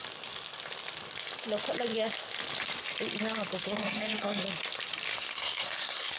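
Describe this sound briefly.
Hot oil sizzling and crackling in a wok as a whole climbing perch fries, with a metal spatula scraping the pan as the fish is turned.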